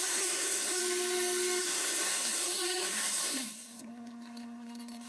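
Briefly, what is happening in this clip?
Electric orbital polisher with a foam pad buffing a painted panel, running with a steady whine.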